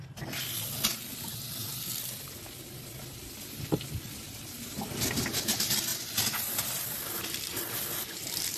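Kitchen mixer tap running water into a sink bowl and down the drain, as a steady hiss that grows stronger for a few seconds around the middle while the pull-down spray head sprays. A few sharp clicks come just before the water starts.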